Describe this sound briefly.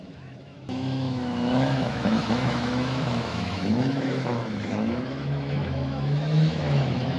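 Rally car engines revving hard, their pitch climbing and dropping with throttle and gear changes as one car after another passes, with spectators talking.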